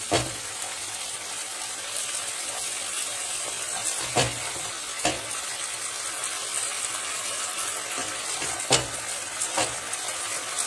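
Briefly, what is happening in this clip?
Chicken sauté sizzling steadily in a hot pan as it is spooned out.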